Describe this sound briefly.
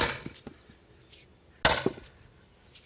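A long-handled hammer striking a steel splitting wedge driven into a firewood log, five hard, evenly spaced blows with a short ring after each, every strike driving the wedge deeper to split the round.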